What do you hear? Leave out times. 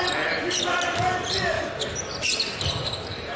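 Basketball in play on a hardwood court: a ball bounces with a few sharp thuds.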